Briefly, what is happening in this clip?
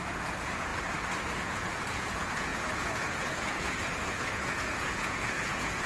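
A steady, even hiss that runs unchanged, with no distinct knocks or other separate events.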